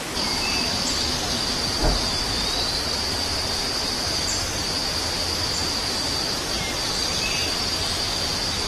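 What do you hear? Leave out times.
Insects calling in a steady, high, continuous drone.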